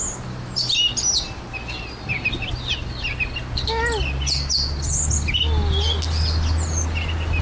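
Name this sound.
bird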